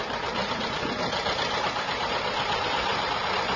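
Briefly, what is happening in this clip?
John Deere 730 two-cylinder tractor engine running as the tractor is driven slowly, with an even, rapid beat.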